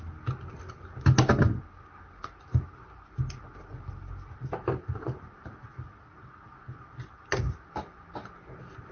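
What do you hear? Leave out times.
Glue tape roller clicking and scraping as it is pressed and drawn over small paper cut-outs.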